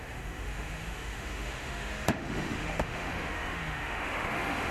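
Aerial fireworks shells bursting: two sharp bangs a little over two seconds in and again under a second later, the first the loudest, over a steady low rumble of the ongoing display.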